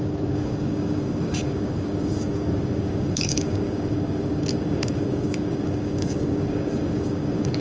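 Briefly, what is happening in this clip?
Scattered light clicks and taps over a steady low hum.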